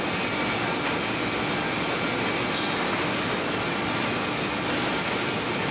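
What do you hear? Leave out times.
Powered roller conveyor running: a steady mechanical whir over an even rush of noise, with a few faint unchanging tones and no knocks or rhythm.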